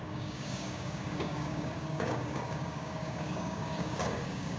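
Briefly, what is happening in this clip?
Hyundai 140 hydraulic excavator's diesel engine running steadily with a held hum, as the machine digs and loads soil.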